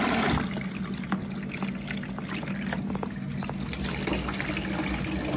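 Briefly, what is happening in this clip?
Front-loading washing machine filling.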